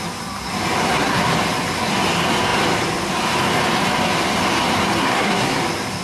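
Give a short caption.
World Dryer XRAM5 sensor-activated hand dryer running loudly, its blower rush dipping and recovering several times, dips that go with what are called finicky sensors.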